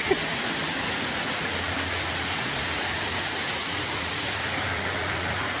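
Small mountain waterfall rushing steadily, a constant hiss of falling water with a low rumble underneath.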